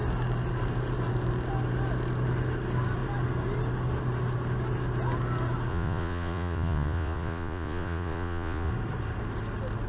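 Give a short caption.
Road noise inside a moving car, picked up by a dashcam: tyre and road rumble under a low steady engine drone.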